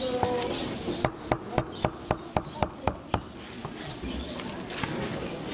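Knife chopping quickly on a cutting board: a run of about nine sharp strokes, roughly four a second, starting a little over half a second in.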